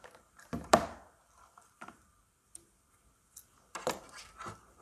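Gloved hands handling an extension cable and wiring inside an electrical control cabinet: scattered knocks and rustles. The loudest knock comes a little under a second in, and another cluster of knocks comes near the end.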